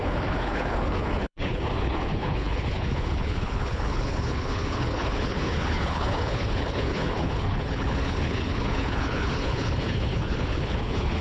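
Loud, steady wind rush on a handlebar-mounted action camera's microphone while riding a mountain bike on a paved road, mixed with road and traffic noise. The sound cuts out for an instant about one and a half seconds in.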